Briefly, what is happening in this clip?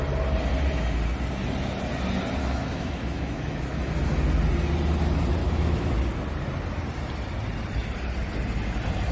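Road traffic: cars driving past on the street, a steady low rumble of engines and tyres that swells as vehicles pass.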